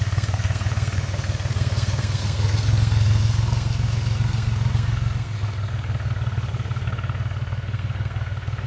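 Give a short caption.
John Deere 5300 tractor's diesel engine running steadily while it works a front-loader grapple through bushes.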